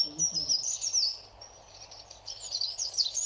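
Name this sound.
bird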